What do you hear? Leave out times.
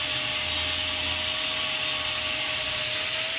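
Electric angle grinder with a thin cut-off disc running at steady speed: a constant motor whine that wavers slightly, over a bright hiss.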